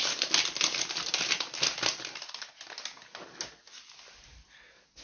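Rapid crinkling and crackling of a treat packet being handled as a long dog chew is taken out. It is dense for about three and a half seconds, then thins to a few scattered crackles.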